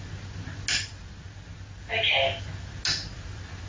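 A relay on a Sonoff 4CH Pro board clicking on about a second in and clicking off again about two seconds later: one momentary pulse of a channel in inching mode, answering a voice command. A brief faint voice-like sound comes between the two clicks.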